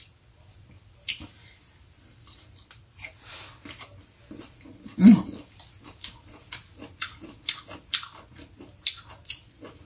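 A person chewing thin slices of fresh mango close to the microphone: a steady run of short, wet mouth clicks and lip smacks, with one short, louder vocal sound about five seconds in.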